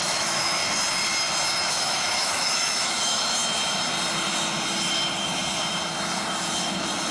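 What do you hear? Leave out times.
Twin Williams FJ44 turbofans of a Cessna Citation CJ4 business jet at taxi power: a steady rushing jet noise with a high, multi-tone whine.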